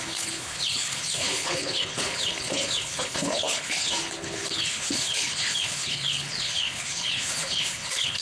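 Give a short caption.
Chickens clucking.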